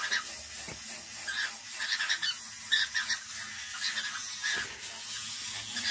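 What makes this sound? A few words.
toothbrush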